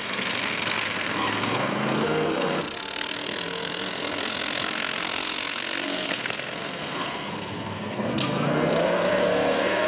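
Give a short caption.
Modified racing lawn mower engines revving hard, their pitch swinging up and down as the throttle is worked and the mowers pass.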